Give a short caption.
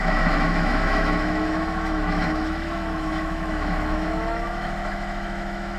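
Gehl 4640 skid steer's diesel engine running steadily under load while it pushes snow, heard from the operator's seat.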